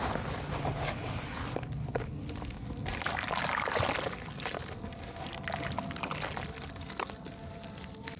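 Hands squeezing and crumbling soft wet dirt into mud: squelching and crumbling with many small crackles, loudest about three to four seconds in.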